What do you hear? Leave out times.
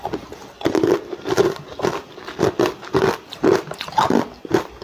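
Hard ice coated in matcha powder being chewed close to the microphone.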